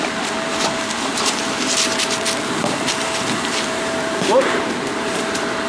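A thrown ball bouncing once on asphalt: a single sharp knock about three seconds in, after a scatter of light clicks and rustles, over a steady faint hum.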